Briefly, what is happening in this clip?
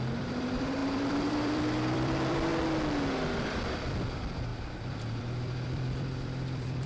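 Toyota 3.4 L 5VZ-FE V6 running under load as the truck is driven. The engine note climbs and drops several times as it accelerates and shifts. It is burning off Sea Foam intake cleaner, which sends thick white smoke out of the exhaust.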